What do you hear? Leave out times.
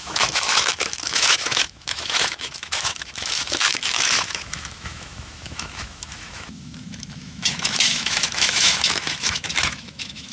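Aluminium foil crinkling in irregular bursts as a foil-wrapped food packet is unwrapped by hand.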